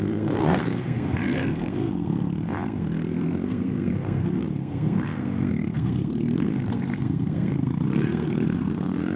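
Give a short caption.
Motocross dirt bike engines racing on a dirt track, revving up and down over and over as the riders take the jumps and turns.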